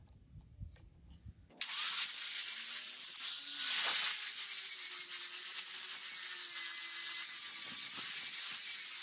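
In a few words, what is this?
angle grinder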